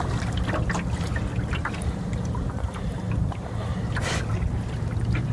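A small boat moving slowly through calm water: water lapping and trickling along the hull, with a few short splashes, the loudest about three and a half seconds in, over a steady low rumble.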